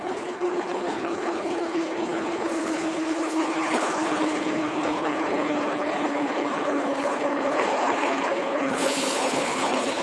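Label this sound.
subway train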